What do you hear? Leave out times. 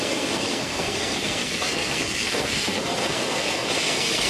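Steady rushing drone aboard a fishing boat at sea: engine noise mixed with wind and water.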